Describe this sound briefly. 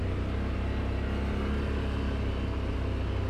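Off-road vehicle's engine running under way.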